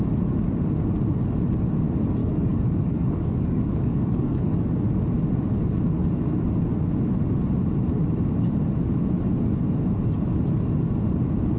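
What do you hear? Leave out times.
Steady cabin noise of an Airbus A330-243 climbing after takeoff: the roar of its Rolls-Royce Trent 700 engines and the rush of air, heard inside the cabin from a seat behind the wing. A deep, even rumble that holds unchanged.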